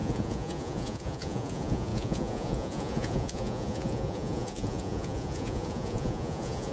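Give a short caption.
Wood fire crackling in a fireplace: many sharp, irregular pops and crackles over a steady, low rushing noise.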